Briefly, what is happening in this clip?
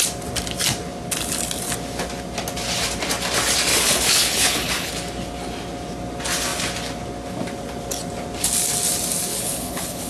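Clear hotfix transfer tape being pressed and rubbed down over rhinestones in a template to pick up the stones.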